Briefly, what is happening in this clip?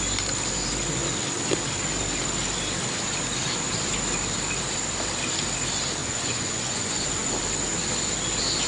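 Steady high-pitched insect chorus over an even outdoor hiss, with a few soft clicks scattered through it.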